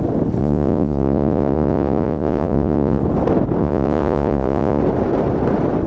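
Strong wind buffeting the camera microphone: a steady low rumble with no break.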